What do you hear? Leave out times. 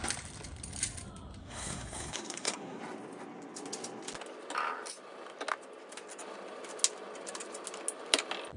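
Coffee beans poured from a paper bag rattle into a small metal cup, amid clinks of steel moka pot parts being handled and rustles of the bag.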